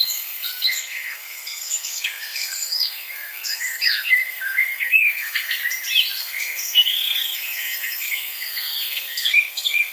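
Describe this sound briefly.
Many small birds chirping at once, a busy chatter of short, quick high calls that never stops.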